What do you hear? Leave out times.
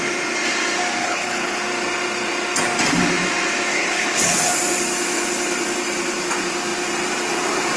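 Hydraulic die-cutting press running, its pump motor giving a steady hum with a fixed tone.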